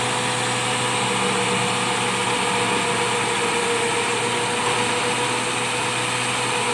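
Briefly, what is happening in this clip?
Massey Ferguson 375 tractor's diesel engine running steadily as it drives a rear-mounted backhoe digging soil, a droning note that wavers slightly in pitch as the hydraulics take load.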